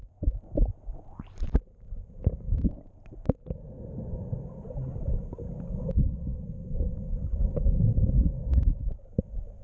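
Underwater sound picked up by a submerged camera: a muffled, low rumbling of moving water with many sharp knocks and clicks scattered through it. Near the end a brief hiss of splashing water rises and cuts off.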